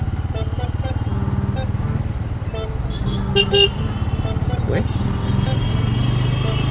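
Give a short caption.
Motorcycle engine running at low speed in traffic, a steady low hum.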